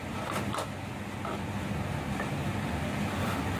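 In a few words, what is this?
marble run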